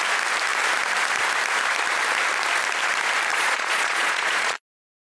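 Audience applauding: dense, steady clapping that stops abruptly about four and a half seconds in.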